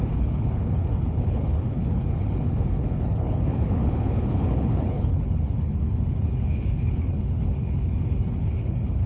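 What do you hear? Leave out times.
Cabin noise inside a Tokaido Shinkansen bullet train running at high speed: a steady deep rumble with rushing noise.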